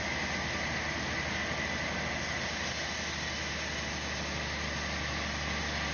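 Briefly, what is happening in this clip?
Large sawmill band saw running and cutting through a big log, a steady loud mechanical noise with a constant high whine over a low hum.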